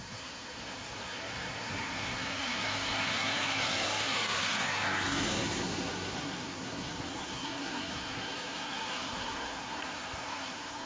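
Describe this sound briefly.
A motor vehicle passing by on the road.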